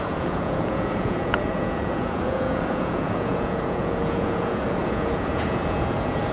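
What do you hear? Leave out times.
Boeing 747-400F freighter's jet engines running at taxi power.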